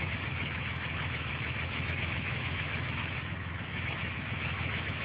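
A vehicle engine running steadily: a constant low hum under a heavy, even noise.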